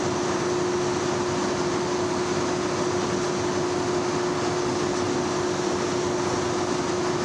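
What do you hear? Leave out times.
Inside the cab of Class 37 diesel-electric locomotive 37905, its Ruston diesel engine running steadily as the train travels along the line: a loud, even drone with one constant hum running through it.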